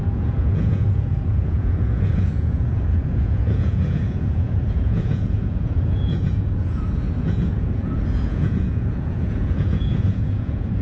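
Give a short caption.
Freight train cars rolling past close by with a loud, steady low rumble. The wheels clack over rail joints, with faint wheel squeals now and then.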